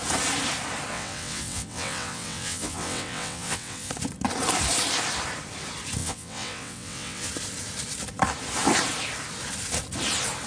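Hands squeezing and crumbling wet sand-and-cement mix, gritty crunching and crackling in irregular bursts as clumps are crushed and dropped back into the tub.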